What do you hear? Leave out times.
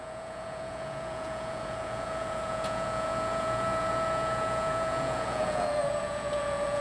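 Hydraulic pump of an enclosed car-transport trailer's rear door and liftgate running. A few short bursts of whine come first.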